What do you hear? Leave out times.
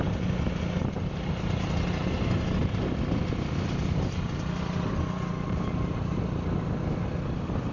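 Motorcycle riding at a steady speed: the engine runs with a steady low drone under an even rush of road and wind noise.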